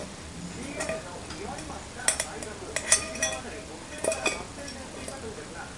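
A small stainless-steel container, held in a Pekingese puppy's mouth, clinking and knocking against a wooden floor: a few sharp metallic clinks with a short ring, in clusters about two, three and four seconds in.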